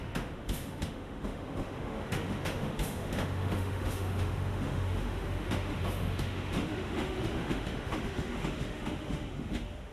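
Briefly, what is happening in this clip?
Train running past on jointed track, its wheels clicking in a quick, even rhythm over the rail joints.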